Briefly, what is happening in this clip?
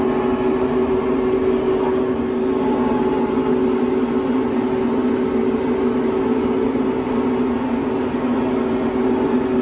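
Tractor engine running steadily under way, a loud even drone.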